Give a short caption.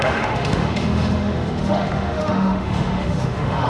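A football being kicked and struck on an artificial-turf pitch, sharp thuds scattered through, over players' shouts and calls.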